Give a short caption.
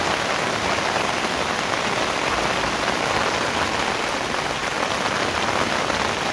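Steady, fairly heavy rain falling on a taut waterproof 3x6 m flysheet tarp, the drops hitting the fabric with an even, unbroken rush.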